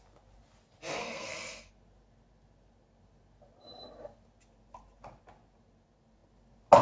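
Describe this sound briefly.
Kitten moving about an empty glass aquarium close to the microphone.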